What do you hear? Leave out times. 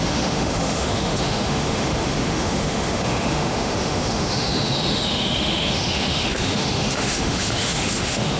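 Outdoor ambient noise with birds calling.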